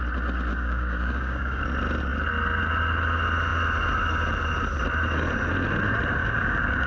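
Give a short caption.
Rotax Max 125cc single-cylinder two-stroke kart engine heard on board: it starts at low revs.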